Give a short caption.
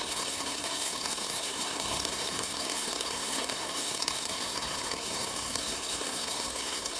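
Pulsed MIG (GMAW-P) welding arc of a robotic welder: a steady buzzing hiss with an even, unbroken tone.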